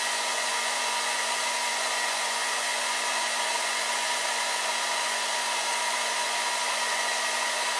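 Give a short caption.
Hair dryer running on high, blowing hot air into a plastic garment bag: a steady rushing blow with a constant hum.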